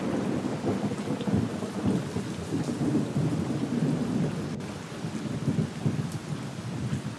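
Steady rain with a long roll of thunder that swells right at the start, rumbles on unevenly for several seconds and dies away near the end.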